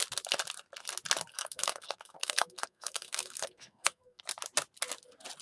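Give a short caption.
Clear plastic storage sleeve crinkling and rustling in the hands as a paper die cut is worked out of it, in many short irregular strokes.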